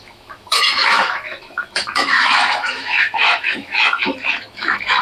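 A metal spoon stirring a thick, wet chicken stew with yogurt in a kadhai: irregular wet squelching and sloshing strokes, with a few sharp clinks of the spoon against the pan, one just under a second in and two about two seconds in.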